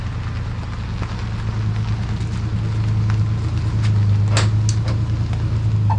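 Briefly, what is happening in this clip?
Ford Ranger pickup's engine running as the truck backs up toward the garage, growing louder as it comes closer.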